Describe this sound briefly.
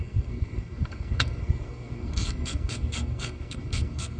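Socket ratchet clicking as it backs out a 10 mm ignition coil pack mounting bolt.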